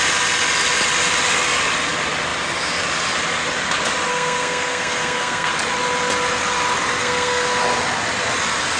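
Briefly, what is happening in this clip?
Woodmaster WM-1325RB CNC router machining a wood panel: a steady rush of spindle and cutting noise.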